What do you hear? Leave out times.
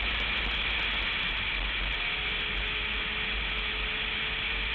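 Snowmobile engine running at trail speed, heard from the rider's seat under a heavy rush of wind on the microphone.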